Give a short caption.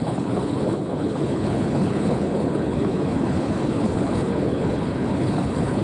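Freight train cars rolling past, a steady, continuous noise of steel wheels on rail.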